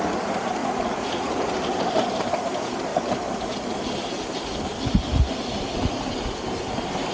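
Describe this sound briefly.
Miniature live-steam locomotive and its riding car running along the track, heard from the car behind the engine: a steady rolling rumble of wheels on rails.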